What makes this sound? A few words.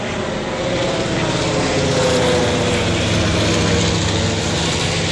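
airplane engine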